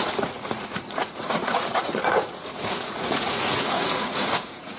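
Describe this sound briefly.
Cardboard and paper packaging being handled while unpacking a microwave oven: crinkling and rustling.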